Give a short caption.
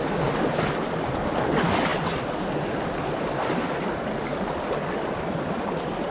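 Flowing creek water heard through a camera held underwater: a muffled, low rumble with knocks and bubbling.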